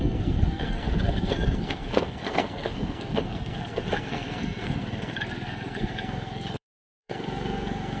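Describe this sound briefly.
Motor scooter's small engine running steadily as it rides over a bumpy, muddy dirt track, with knocks and rattles from the bumps.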